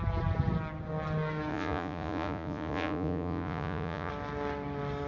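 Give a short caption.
Small propeller-driven aerobatic plane's piston engine droning through its manoeuvres, the engine note shifting slightly in pitch.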